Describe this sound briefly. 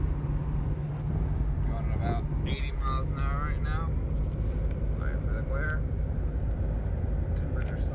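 Steady low drone of a 1996 Ford Thunderbird LX cruising at about 75 mph, heard inside the cabin: road, tyre and engine noise together.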